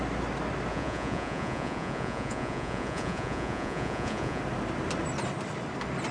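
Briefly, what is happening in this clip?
Steady engine and tyre noise heard inside a moving car's cabin.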